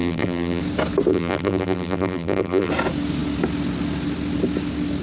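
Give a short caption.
Pliers and steel handbrake lever parts clicking and tapping as a small clip is worked onto the lever.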